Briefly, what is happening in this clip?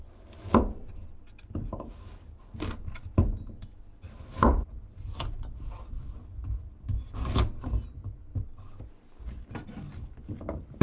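A kitchen knife cutting vegetables on a wooden cutting board.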